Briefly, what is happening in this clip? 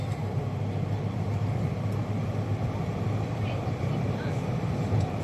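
Metro train running at speed through a tunnel, heard from inside the car: a steady rumble of wheels on rail.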